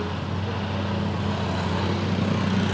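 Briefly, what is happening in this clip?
An engine idling steadily.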